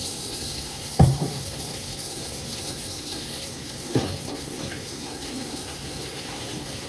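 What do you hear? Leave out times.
Kitchen tap running steadily into the sink as hands are washed under it.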